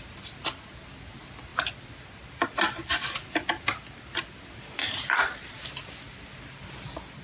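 Scattered light clicks and knocks of small plastic fittings and particleboard cabinet panels being handled during flat-pack assembly, the loudest a close pair of knocks about five seconds in.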